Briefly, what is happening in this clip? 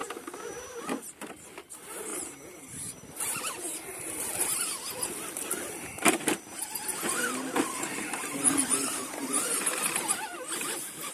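Electric motors and gear drives of RC rock crawlers whining as they climb a steep dirt ledge, the pitch rising and falling with the throttle, with a few sharp knocks.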